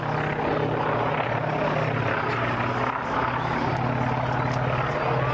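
Engines of two propeller aircraft flying overhead in formation, a steady drone that holds an even pitch.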